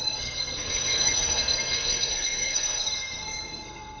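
Altar bells rung at the consecration of the Mass: a cluster of high, bright tones that starts suddenly, shimmers and fades away near the end.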